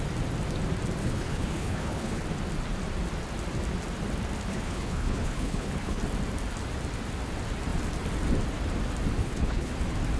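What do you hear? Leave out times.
Steady rain falling.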